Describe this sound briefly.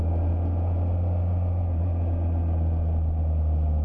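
Motorcycle engine running steadily under way.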